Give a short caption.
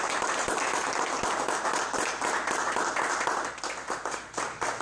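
Audience applauding, with many dense, overlapping hand claps.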